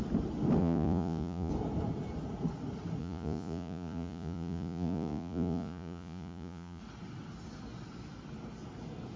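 Thunder rumbling, loudest about a second in, then slowly fading away.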